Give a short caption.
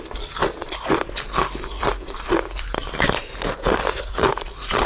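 Close-miked biting and chewing of hard ice.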